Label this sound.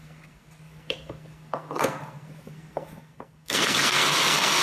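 blender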